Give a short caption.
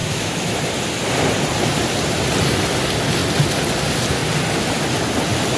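Sea surf washing and breaking against a rocky shore, a steady rush of water that swells and eases.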